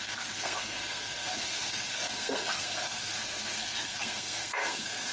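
Food sizzling faintly in a hot skillet while it is seasoned and stirred. There is a soft knock about two and a half seconds in and a sharp, louder knock near the end.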